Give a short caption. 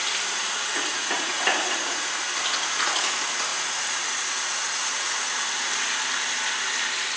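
Water running from a wall tap into a ceramic trough sink, with hands rinsing under the stream.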